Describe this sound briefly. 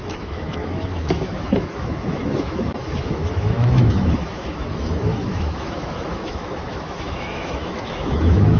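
Tractor engine running as the machine pushes through deep floodwater, with water sloshing and splashing and wind on the microphone, swelling louder several times.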